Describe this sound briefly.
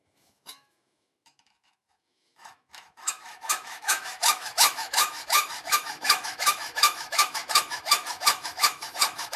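Hacksaw cutting through a steel hinge leaf in quick, even back-and-forth strokes, the metal ringing with each stroke.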